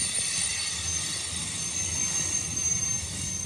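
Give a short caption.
Freight cars of a manifest train rolling past close by: a steady heavy rumble of wheels on rail with thin, high wheel-squeal tones over it and a few clicks.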